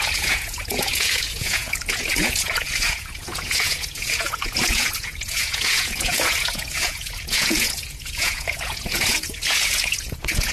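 Muddy water sloshing and splashing as a metal bowl is pushed into shallow mud water and scooped out, in irregular splashes.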